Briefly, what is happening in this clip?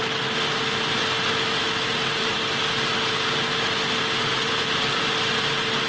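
Steady, even hiss with a constant mid-pitched hum tone running under it: background noise.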